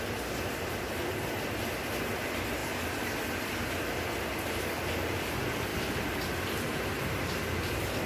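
Steady background noise: an even hiss with a low rumble underneath, with no distinct events.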